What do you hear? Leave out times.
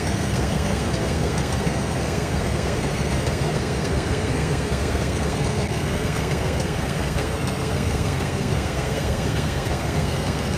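Combine harvester running steadily while its unloading auger pours threshed paddy into a tractor trolley: a constant low engine hum under the rushing of machinery and falling grain.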